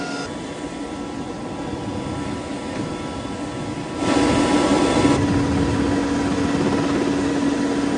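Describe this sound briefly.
Steady high whine of an HH-60 Pave Hawk helicopter's turbine machinery on the ground.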